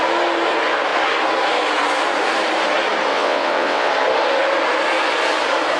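A field of dirt late model race cars with V8 engines running hard at racing speed, a loud, steady, blended engine noise as the cars circle and pass along the front stretch.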